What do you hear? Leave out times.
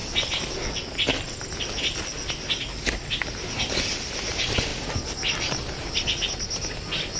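Insects chirping in short repeated pulses, with a few scattered footsteps and rustles through dry undergrowth.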